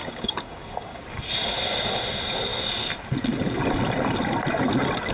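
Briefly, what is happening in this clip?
Scuba diver breathing through a regulator underwater.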